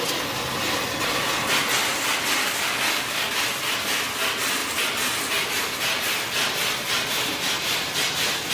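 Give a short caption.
Peanut roasting line running: a steady rush of raw peanuts pouring into the feed hopper and being conveyed.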